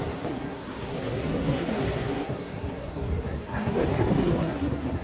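Small waves washing onto a sandy beach, with wind noise on the microphone.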